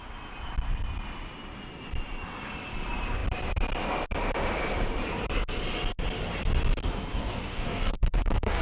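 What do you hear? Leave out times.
Large jet airliner's engines: a steady hiss.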